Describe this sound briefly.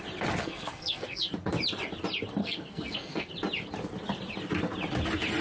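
A brood of meat bird chicks, Cornish cross and Western rustic broilers a few days old, peeping constantly: many short high chirps overlapping one another, with scattered knocks and rustles as they are handled.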